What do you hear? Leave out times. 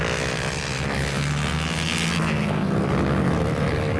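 Motorcycle engines on an ice-racing track, revving up and down as the riders accelerate, shift and slide through turns, with more than one bike running at once.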